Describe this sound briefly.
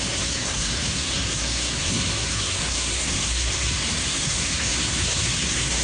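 Ground beef, corn and a fried egg sizzling steadily on a hot Blackstone flat-top griddle, a faint even hiss.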